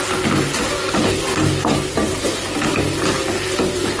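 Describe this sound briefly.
Spatula stirring chicken and spice powders in a kadai: irregular clicks and scrapes of the spatula against the pan over a low sizzle, with the stove on low heat.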